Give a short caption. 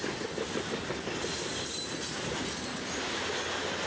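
Freight train of hopper cars rolling past close by: steady rumble of steel wheels on rail with rhythmic clicking as the trucks cross rail joints.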